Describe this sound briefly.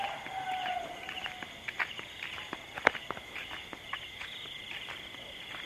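Steady high-pitched chirring of night insects such as crickets.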